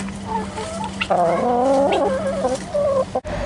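Mixed flock of free-range chickens and helmeted guineafowl calling: scattered clucks and short calls, with a louder run of calls about a second in. The sound breaks off abruptly near the end.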